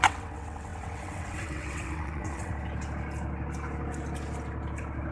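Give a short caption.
A steady low engine hum throughout.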